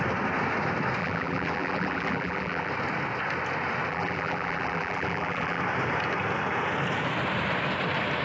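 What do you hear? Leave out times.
Rotary log debarking machine running with logs tumbling and rubbing inside it: a loud, steady, noisy rush.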